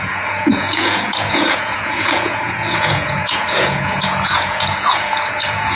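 Close-up chewing and biting of a mouthful of raw vegetable salad, with soft wet mouth noises and several short sharp crunches or clicks, the loudest about a second in and again past the middle.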